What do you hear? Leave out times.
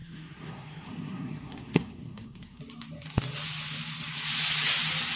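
Whole spices and a dried red chilli crackling in hot oil in a nonstick pan, with scattered sharp pops.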